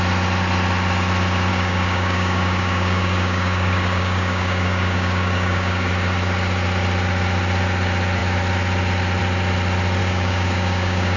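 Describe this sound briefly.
Railway diesel engine idling, a steady unchanging hum.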